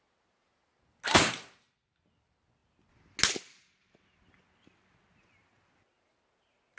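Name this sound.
rifle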